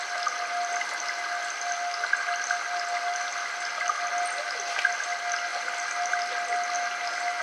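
A steady drone of several held tones, the strongest a mid-pitched hum, over an even hiss like running water, with a few faint ticks.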